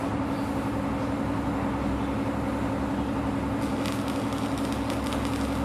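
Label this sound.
welding arc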